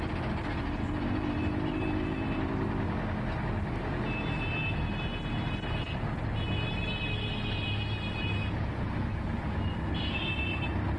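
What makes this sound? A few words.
street traffic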